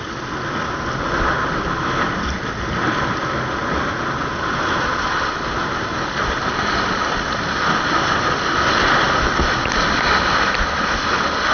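Water rushing past a windsurf longboard under sail: a steady hiss, with a few sharp clicks about nine and a half seconds in.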